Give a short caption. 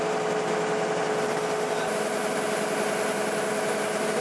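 Horizontal directional drilling rig running steadily: engine noise with a constant high whine.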